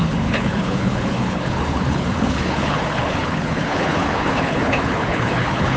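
Road traffic: cars driving over the railroad crossing, a steady rumble of tyres and engines with a low hum, broken by a few brief sharp clicks.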